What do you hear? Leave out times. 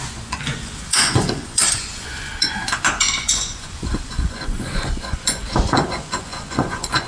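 Irregular light metallic ticks and clinks of a hex key working the bolts of a brass mounting bar over a pillow-block bearing.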